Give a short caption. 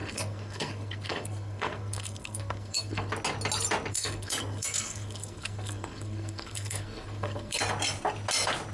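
Metal fork clinking and scraping against a ceramic plate while eating, in scattered short taps and scrapes.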